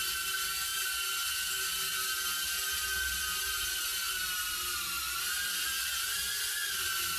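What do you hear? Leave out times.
Small FPV quadcopter's motors and propellers whining at a high pitch as it spins up and takes off.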